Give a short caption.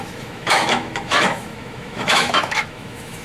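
Steel pry bar levering and scraping against a 10th-generation Honda Civic's rear upper control arm and its mount, a run of irregular metallic clicks and knocks as the arm is worked loose.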